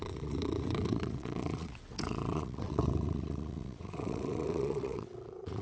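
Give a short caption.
Long-haired orange kitten purring steadily, a continuous low rumble.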